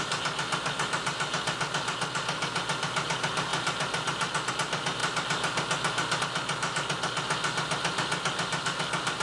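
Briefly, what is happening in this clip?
Vertical milling machine cutter taking a 0.010-inch cut along the edge of a quarter-inch steel bar held in a vise: a steady, rapid pulsing from the cutter's interrupted cut.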